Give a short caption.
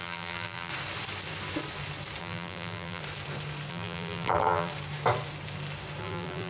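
Wheat dosa batter sizzling on a hot cast-iron dosa griddle, a steady frying hiss.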